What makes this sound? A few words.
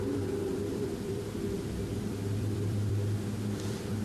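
hum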